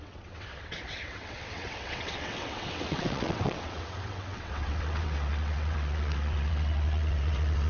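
Four-wheel drive driving through a shallow creek crossing: water splashes around the wheels midway, then the engine rumble grows loud as the vehicle climbs out and passes close by.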